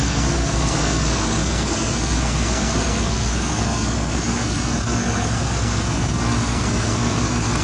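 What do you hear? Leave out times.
Heavy diesel engine of road-paving machinery running steadily close by.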